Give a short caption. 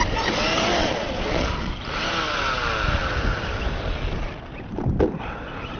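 Electric RC trucks driving on dirt: motor and gear whine rising and falling in pitch with the throttle.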